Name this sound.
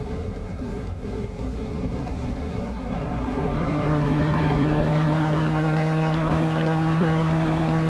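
aircraft engine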